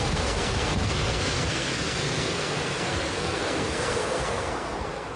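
Surf breaking and washing over a shingle beach, with wind buffeting the microphone.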